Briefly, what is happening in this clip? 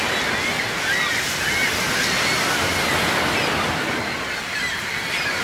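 Sea waves washing against a rocky shore.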